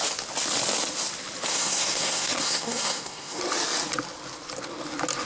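Footsteps crunching and rustling through dry leaf litter, in irregular crunches, with a faint steady buzz underneath.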